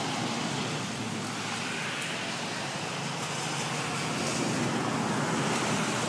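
Steady hiss of rain mixed with traffic swishing along a wet road, growing slightly louder past the middle.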